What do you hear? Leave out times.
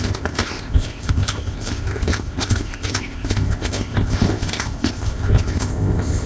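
Someone walking on a concrete sidewalk pushing a pet stroller.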